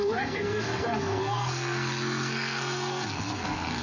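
Mega truck's engine held at steady high revs for about two seconds, under voices in the first second.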